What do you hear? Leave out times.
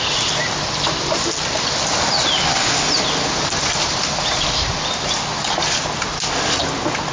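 An African elephant chewing tree branches: faint crunching with a few sharp snaps of twigs and bark.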